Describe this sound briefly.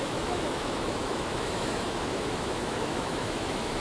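Shallow, fast-flowing forest stream rushing over rocks: a steady, even rush of water, heard from close by in the current.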